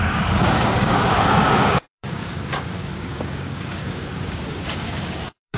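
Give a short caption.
Steady outdoor background noise of motor traffic.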